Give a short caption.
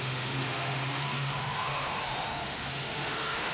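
Dirt-track race car engines running hard around the oval, their pitch climbing and falling again and again as the cars accelerate and back off.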